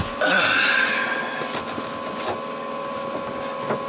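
Rustling and scraping of an arm and hands reaching in under a sink cabinet, loudest about half a second in and fading over a second, followed by a few light clicks as a flex hose is handled and screwed onto its fitting. A faint steady hum runs underneath.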